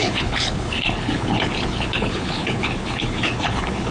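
Close-up chewing of a bite of fried beef birria taco: irregular small wet clicks and crackles from the mouth, a few a second.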